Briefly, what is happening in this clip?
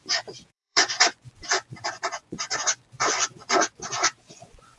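Felt-tip marker writing on paper.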